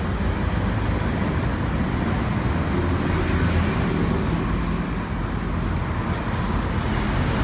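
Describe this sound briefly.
Street traffic noise: a steady rumble of passing road vehicles that slowly swells and eases.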